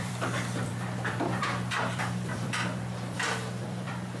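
Classroom room noise: a steady low hum with scattered small knocks and rustles.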